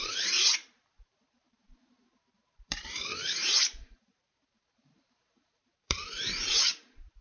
Sharpen Knife
The sound of slowly sharpening a large kitchen knife
blade, Knife, metal, scrape, sharp, sharpen, sharpening, slice